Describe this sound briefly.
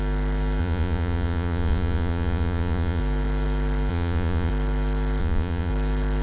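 Loud, steady electrical mains hum: a low buzz with a ladder of higher overtones above it, never changing.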